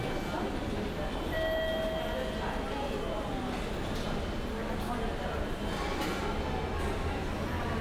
yokohama, train station, ticket gates
At the central train station nearby the train gates with ticket slot machines that travelers need to pass and enter their ticket. A train driving in the station on the upper level.
international city scapes - topographic field recordings and social ambiences
30 June, ~12:00